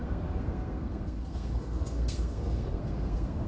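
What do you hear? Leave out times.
South Island Line S-Train accelerating out of the station.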